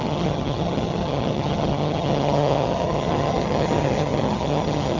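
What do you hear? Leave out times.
Small moped engine running under way.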